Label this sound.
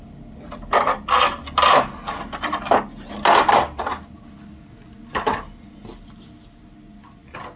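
plastic packaging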